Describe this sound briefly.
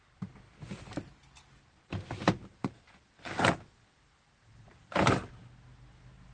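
Plastic drawers of a stacked storage unit sliding open and shut: a series of short scraping slides.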